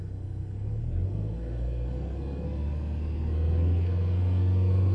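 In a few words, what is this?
car engine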